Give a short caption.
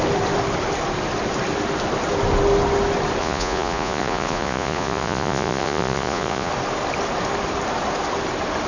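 Steady rain with rolling thunder.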